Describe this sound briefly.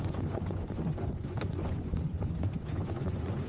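Wind buffeting the microphone over a steady low rumble as a fat-tyre electric scooter towing a dog trailer rides across rough, grassy ground, with scattered knocks and rattles from the bumps.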